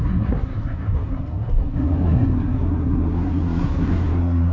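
Fishing boat's engine running; about two seconds in it settles into a steady, louder hum.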